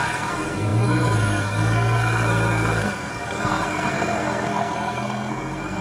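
Toyota Hilux 2.8-litre four-cylinder turbo-diesel with a 3-inch DPF-back exhaust, revving up under load as the truck crawls over rutted rock. The revs rise and hold for about two seconds starting about half a second in, drop back, then rise and hold again near the end.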